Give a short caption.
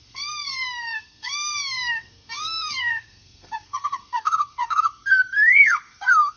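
Male black-throated laughingthrush (Poksay Hongkong) singing vigorously: a varied run of loud whistled phrases, fast repeated notes, swooping glides and rising-and-falling notes repeated in series, with short pauses between phrases.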